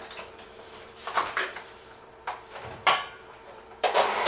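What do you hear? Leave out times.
A spoon clinks and knocks against a steel mixing bowl a few times.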